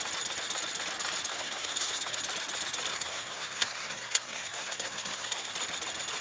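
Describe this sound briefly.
Antique steam traction engine with a Fearless boiler giving off a steady hiss of steam.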